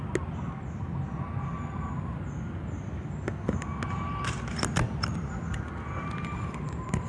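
Footsteps on dry leaf litter, with scattered sharp clicks and crackles, the loudest pair about five seconds in, over a steady low outdoor rumble.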